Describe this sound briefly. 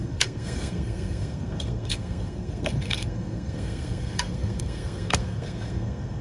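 Scattered small clicks and taps of a plastic spudger and fingertips working the cable connectors on a Lenovo ThinkPad X1 Carbon Gen 9 laptop's system board, over a steady low background hum.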